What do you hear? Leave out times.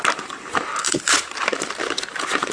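Everlasting Gobstopper candy packet being torn open and crinkled by hand: irregular crackles and tearing.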